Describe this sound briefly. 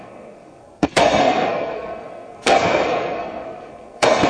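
Keystone Fireworks 'Jump Start' 63-shot firework cake firing shots one after another. Two smaller pops come first.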